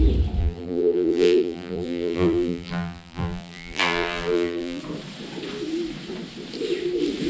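Pigeons cooing over and over in a barn, low wavering calls with no break between them, and a brief rustle about three and a half seconds in.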